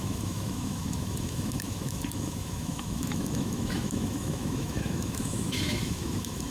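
Wood campfire burning in a metal fire ring: a steady low rush from the flames, with a few sharp crackles and pops scattered through it.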